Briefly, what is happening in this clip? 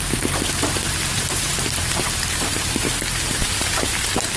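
Small waterfall splashing: a steady hiss of falling water with many separate drips and splashes scattered through it, over a low rumble.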